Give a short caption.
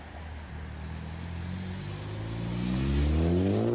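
A 2016 Ford Focus ST's turbocharged four-cylinder with a catless downpipe and cat-back exhaust, running a Stratified progressive crackle tune, pulling away at low revs.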